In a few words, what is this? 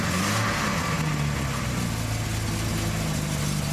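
car engine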